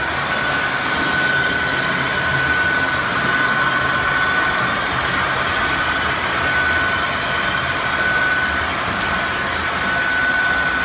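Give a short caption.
Model railway trains running on the layout's track: a steady whirr of small electric motors and rolling wheels.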